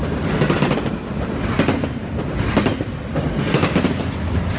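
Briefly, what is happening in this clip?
Intermodal freight train rolling past: a steady low rumble of its cars with evenly repeating clicks as the wheels pass over the rails.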